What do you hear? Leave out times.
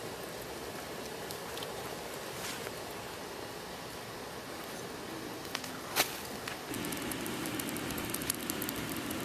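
Lump charcoal burning in a dirt forge under forced air from a hair dryer.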